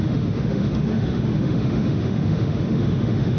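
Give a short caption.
Steady cabin noise inside an Embraer E190 jet airliner on descent: a low roar of its turbofan engines and the airflow past the fuselage, with a steady hum and a faint high whine.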